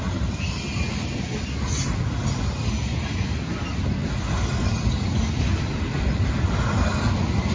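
Aluminum coal gondola cars of a freight train rolling past, a steady low rumble of the wheels on the rails.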